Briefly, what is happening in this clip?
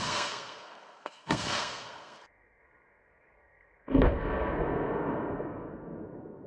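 Twelve pistol shots from a .380 ACP handgun.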